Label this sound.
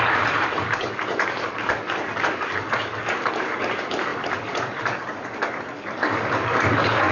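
audience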